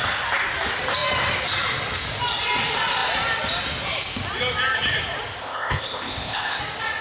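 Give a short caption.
Basketball game on a hardwood gym court: a ball bouncing as it is dribbled, short high-pitched sneaker squeaks, and indistinct voices, all echoing in the large hall.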